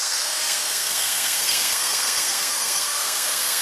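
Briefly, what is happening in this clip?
Angle grinder grinding 7018 weld metal out of a steel pipe joint, a hissing grind over a wavering motor whine whose pitch sags as it bites into the metal.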